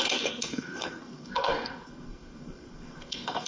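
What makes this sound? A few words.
hand tools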